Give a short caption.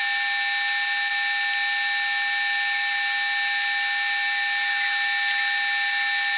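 Electric heat gun running with a steady fan whine and hiss while heat-shrink tubing is shrunk onto battery cable lugs.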